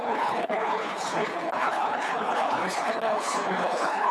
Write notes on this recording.
fun crowd, raining, hot inside, iphone